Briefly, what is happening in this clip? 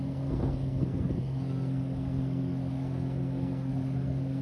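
Motorboat engine running at a steady, unchanging pitch, with wind and water noise.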